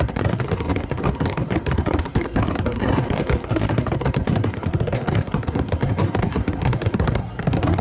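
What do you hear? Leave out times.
Fireworks finale barrage.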